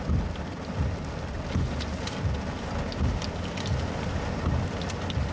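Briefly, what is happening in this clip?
Heavy rain pattering on a car's windshield and roof.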